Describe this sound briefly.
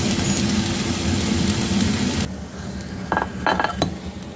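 Shredded potato pancake frying in oil in a nonstick pan: a steady sizzle over a low hum.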